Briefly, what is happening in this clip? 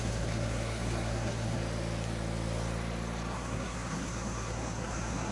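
John Deere 318 garden tractor's two-cylinder Onan engine running steadily, driving a front-mounted snowblower.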